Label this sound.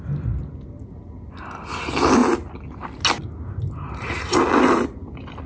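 slurping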